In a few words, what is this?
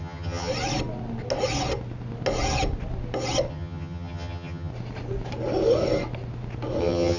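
hand file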